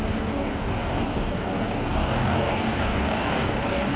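Engine of a red double-decker bus running close by with a steady low rumble, over general street noise.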